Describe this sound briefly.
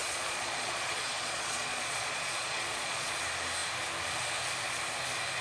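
An ATR 72-500's twin turboprop engines running as it taxis along the runway.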